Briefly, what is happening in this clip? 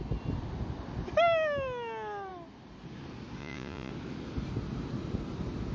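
Wind buffeting the microphone over breaking surf.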